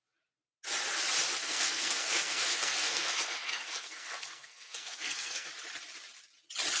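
Tissue paper crinkling and rustling as it is pulled out of a cardboard box. It is a dense, irregular crackle that starts suddenly about half a second in, lasts about six seconds, and is followed by one more short rustle near the end.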